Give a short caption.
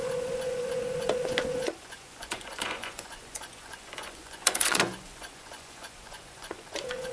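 Landline telephone dial tone, a steady single tone from the handset.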